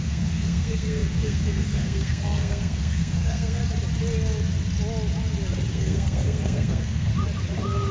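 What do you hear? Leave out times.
Production sedan race cars' engines rumbling low and steady in a slow parade, with indistinct voices over the top.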